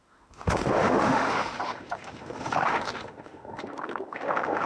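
A person plunging feet-first into the sea, heard by a camera that goes under with them: a sudden loud splash of water about a second in, then rushing and bubbling water underwater, swelling again about three seconds in.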